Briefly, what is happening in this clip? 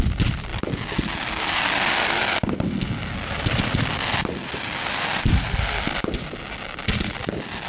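Professional fireworks display: a rapid, irregular volley of aerial shells launching and bursting with sharp bangs. Between the bangs, a crackling hiss swells up several times.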